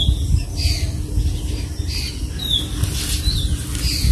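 A bird calling: a short, high, falling chirp repeated roughly once a second, over a steady low rumble.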